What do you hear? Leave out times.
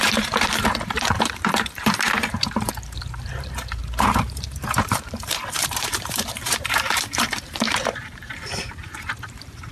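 Bamboo-slat fish trap rattling and knocking against a plastic bucket as it is worked and shaken to empty the catch.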